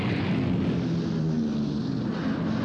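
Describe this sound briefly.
Loud, steady drone of a propeller aircraft's piston engine.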